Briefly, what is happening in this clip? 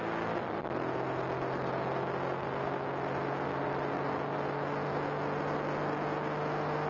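Porsche 964 Turbo's air-cooled turbocharged flat-six heard from inside the cabin, pulling hard under full throttle.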